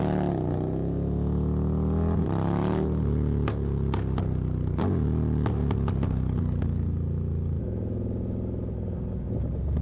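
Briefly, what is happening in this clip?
KTM 1290 Super Duke R's V-twin running through an Austin Racing V3 150 mm exhaust, revving up and easing off repeatedly as the bike rides through traffic.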